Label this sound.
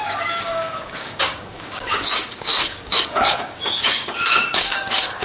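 knife chopping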